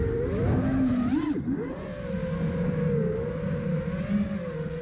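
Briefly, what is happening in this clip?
Five-inch FPV racing quadcopter (iFlight Nazgul Evoque F5) brushless motors and propellers whining, the pitch swooping with the throttle.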